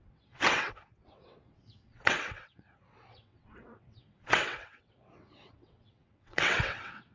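Four clapping push-ups on pavement, roughly every two seconds: each a sharp hand clap in mid-air with the hands smacking back down.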